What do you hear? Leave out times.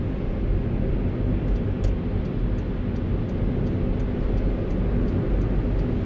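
Road and engine noise heard inside a moving car's cabin: a steady low rumble with a faint steady hum.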